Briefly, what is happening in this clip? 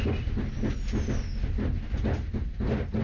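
Fireworks going off inside a bus cabin.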